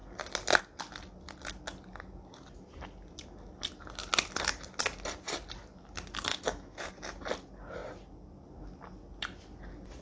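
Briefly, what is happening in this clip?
Close-miked chewing and crunching as fried food is bitten and eaten by hand, with crisp crunches coming in clusters.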